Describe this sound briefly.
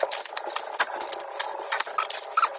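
A wrench turning a threaded metal pipe fitting on a water supply pipe.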